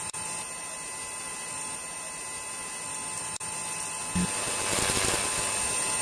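Steady electrical hum and hiss with a few faint high steady tones, slowly growing a little louder.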